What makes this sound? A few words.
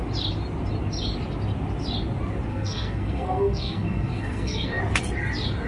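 bird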